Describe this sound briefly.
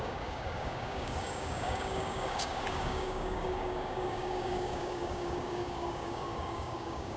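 A train running along the tracks.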